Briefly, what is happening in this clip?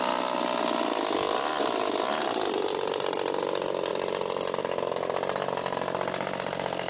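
VVRC 20cc gasoline twin engine of a large RC model plane running in a pre-flight run-up, its revs dipping and rising several times and climbing higher.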